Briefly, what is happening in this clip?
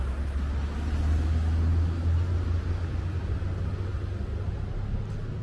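Street traffic passing.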